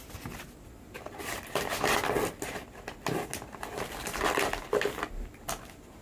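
Plastic snack wrappers crinkling and rustling as a hand rummages through a cardboard box of wrapped candies and snacks. The crinkling comes in irregular bursts, loudest about one and a half seconds in and again about four seconds in.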